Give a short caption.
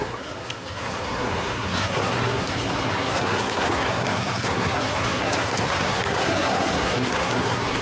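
Gentle water ambience: lapping water with scattered small splashes and wind noise, over a faint steady low hum.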